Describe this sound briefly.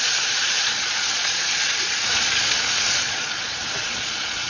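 Food frying in a hot pan.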